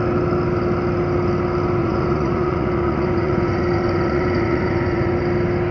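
Tractor engine idling steadily: an even hum with one constant tone held over it.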